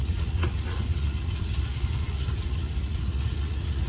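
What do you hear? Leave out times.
Pepperoni and raspberries frying faintly in a skillet.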